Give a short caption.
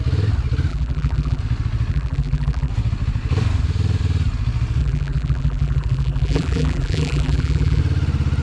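Benelli TRK 702 motorcycle's parallel-twin engine running steadily at low speed, with a few brief clatters along the way.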